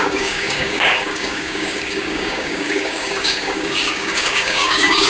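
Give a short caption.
Toothbrush scrubbing teeth: an irregular, continuous brushing and scraping with a few sharp clicks.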